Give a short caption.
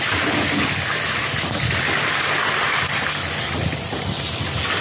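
Tap water running in a steady trickle into a plastic kayak's hull, filled to check it for leaks.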